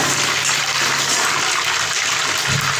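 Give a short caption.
Masala-coated whole chickens deep-frying in hot oil: a steady, dense sizzle that holds without a break.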